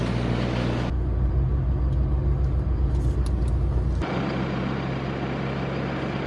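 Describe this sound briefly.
Steady road and wind noise of a four-wheel drive on the move, heard from outside at the open window.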